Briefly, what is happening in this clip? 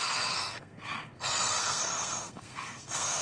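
A person blowing by mouth into the valve of a Klymit Luxe inflatable camping pillow: about five long, breathy blows with short pauses for breath between them, the last ones fainter.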